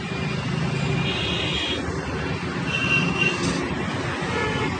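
Busy road traffic passing close by: motorbikes, scooters, buses and cars, a steady noisy rush, with a couple of brief high-pitched tones over it, about a second in and about three seconds in.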